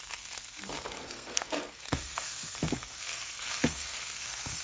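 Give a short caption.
Egg noodles and scrambled egg sizzling in a hot non-stick pan as they are stir-fried and tossed with chopsticks, a steady hiss broken by many sharp clicks of the chopsticks against the pan.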